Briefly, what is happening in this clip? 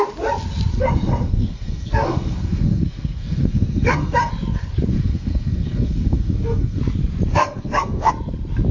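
A dog barking repeatedly in short runs of two or three barks, over a steady low rumble.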